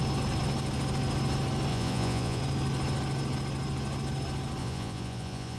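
Helicopter heard from inside the cabin in flight: a steady low rotor and engine drone with a constant high whine. The sound fades out over the last couple of seconds.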